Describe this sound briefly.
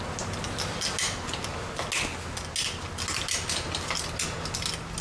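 Utility knife slicing through an old CV joint boot on a drive axle: a string of short, irregular clicks and snicks as the blade cuts and catches in the boot material.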